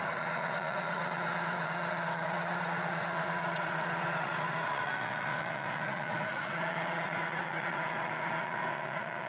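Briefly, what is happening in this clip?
Tamiya radio-controlled model truck driving along: a steady engine-like hum.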